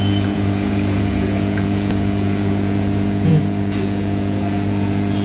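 Hot air rework station running, its blower giving a steady humming drone while it heats the solder of a phone's charging-port connector. One short low thud a little past halfway.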